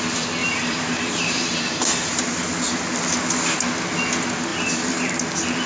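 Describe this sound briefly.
Chicken grilling on a wire rack over charcoal and wood embers: scattered small crackles and pops.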